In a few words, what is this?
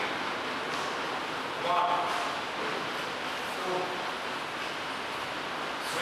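voice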